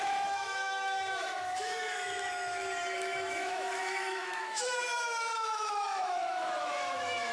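A siren-like wail: several tones held steady for about five seconds, then sliding slowly down together toward the end.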